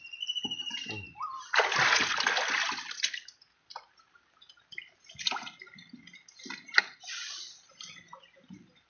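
Water splashing and sloshing around a small wooden boat, loudest for about two seconds near the start, then scattered knocks and drips against the hull.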